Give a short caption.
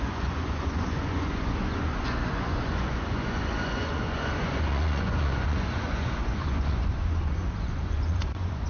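Street traffic.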